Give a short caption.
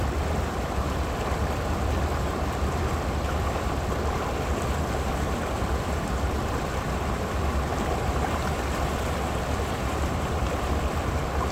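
Shallow stream rushing and splashing over a small rock ledge in a steady, unbroken flow.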